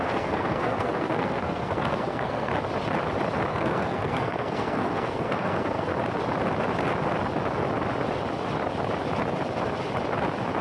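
Wind rushing over the microphone held out of a moving passenger coach's window, over the steady rumble of the train running at speed on the rails.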